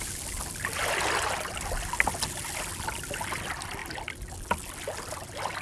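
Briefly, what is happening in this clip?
Water trickling and lapping along the hull of a small open sailing dinghy, a Welsford Navigator, moving slowly under sail.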